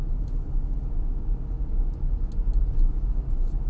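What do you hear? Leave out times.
Steady low rumble of a moving car, heard from inside its cabin by a windshield dashcam.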